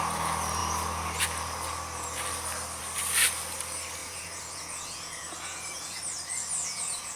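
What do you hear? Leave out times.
Outdoor ambience of insects chirping steadily in a high register, with occasional bird chirps.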